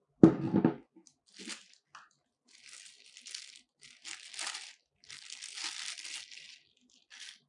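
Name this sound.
plastic bag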